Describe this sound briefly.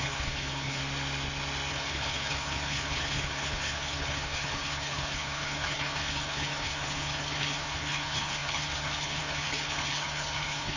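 1956 Johnson Javelin 30 hp two-cylinder two-stroke outboard opening up.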